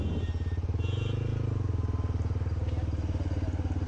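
Yamaha MT15 V2's 155 cc single-cylinder engine idling through a loud aftermarket exhaust, with a rapid, even, deep putter and a slight swell about a second in.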